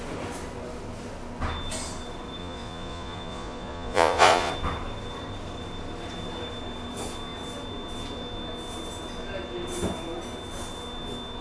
Jaroczynskiego, Poznan - changing room
ambience of a restaurant recorded in the staff changing room. staff conversations, AC hum, cutlery rattle, moving about cooking utensils in the kitchen, beep of the convection oven. the restaurant wasn't very busy at the moment (sony d50 internal mics)